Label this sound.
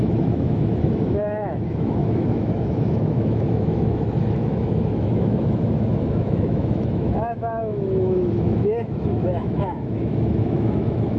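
ambient noise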